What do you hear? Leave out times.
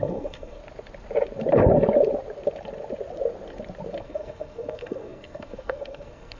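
Muffled underwater sound as heard by a camera in its waterproof housing: water sloshing and rumbling.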